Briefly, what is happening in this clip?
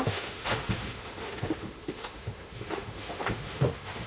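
Doberman puppy sniffing and licking at a hand: soft scattered clicks and snuffles.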